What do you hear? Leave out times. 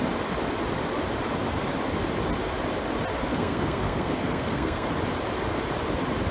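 Mountain river rushing over rocks and small waterfalls.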